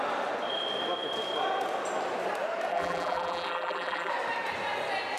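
Many voices shouting over one another in a large, echoing hall, the calls of corner men and spectators during a kickboxing bout, with a few dull thuds of strikes or footwork among them.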